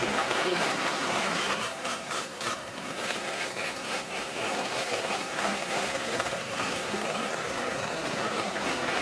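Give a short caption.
A pack of winged sprint cars racing on a dirt oval, their V8 engines running hard together. The pitch rises and falls as cars pass and change speed.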